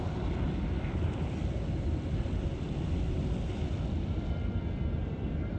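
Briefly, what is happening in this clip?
Pro Boat StealthWake 23 RC boat's brushed electric motor whining as it runs on the water, its pitch rising and falling as it speeds up and turns, over a steady low rumble.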